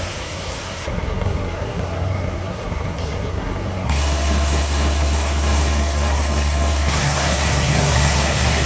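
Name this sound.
forklift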